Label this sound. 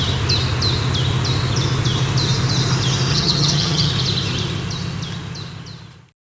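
songbird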